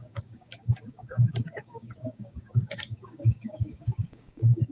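Computer mouse clicking at an irregular pace, many short clicks, some with a dull low knock.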